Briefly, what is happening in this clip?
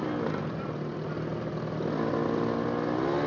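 Dirt bike engines revving hard on the street, the pitch climbing and dropping again and again as they rev and shift.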